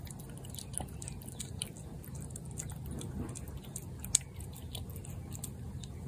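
A cat chewing wet cat food off a plate, with irregular small wet clicks and smacks, over a steady low hum.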